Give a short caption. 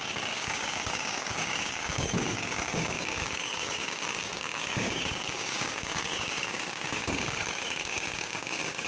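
Consumer fireworks going off.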